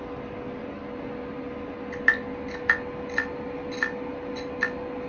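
Failing 2.5-inch hard drive in a G-Drive mobile USB enclosure clicking over and over, about two clicks a second, starting about two seconds in over a steady hum. The clicking is the sign of a failing drive.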